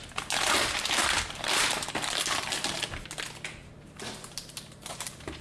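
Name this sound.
card pack wrapper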